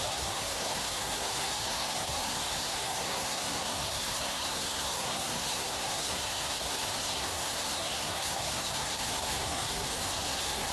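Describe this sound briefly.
Fountain jets splashing steadily into their pool, a continuous rush of falling water.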